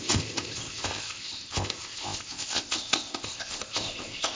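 Wire whisk beating yogurt in a glass bowl, with quick, irregular clicks as the wires hit the glass and soft thumps underneath. The yogurt is being whisked smooth for dahi bade.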